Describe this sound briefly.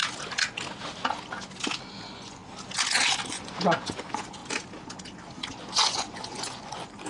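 Close-up eating sounds of fuchka: crisp hollow puri shells crunching as they are bitten and chewed, mixed with wet slurping of the spiced water inside, in irregular bursts from several eaters.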